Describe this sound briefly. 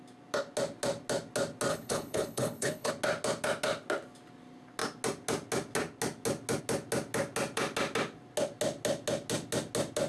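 Hammer tapping small nails into the sides of a glued wooden box.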